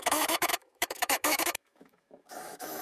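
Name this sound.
power drill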